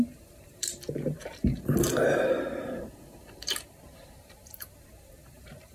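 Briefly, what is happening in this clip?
Mouth sounds of someone tasting a sip of straight rye whisky.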